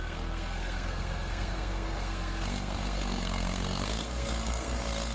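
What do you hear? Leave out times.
Heavy diesel engine running loud and steady, its pitch rising and falling again and again as it is revved up and eased off.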